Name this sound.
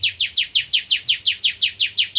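prinia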